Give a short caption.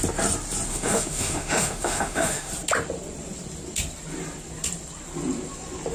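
Hands gathering and pressing ground paste on a flat stone grinding slab (sil-pata): soft squishing and scraping, with a few sharp clicks scattered through.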